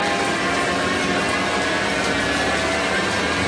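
Lathe running with flood coolant spraying and splashing over the spinning workpiece as the tool radiuses its outside corners: a steady rush of coolant over the machine's hum.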